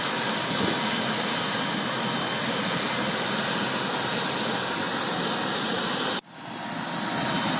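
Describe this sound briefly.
Helicopter running on the ground with its rotor turning: a steady turbine whine over rotor and engine noise.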